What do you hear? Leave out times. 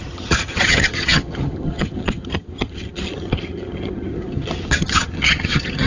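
Snowboard and boots scraping and crunching in deep snow in two bursts.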